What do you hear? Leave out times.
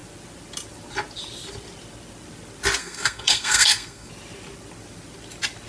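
A thick-walled yellow Congo Peach chili pod being worked open by hand, giving a few short crisp snaps and crackles.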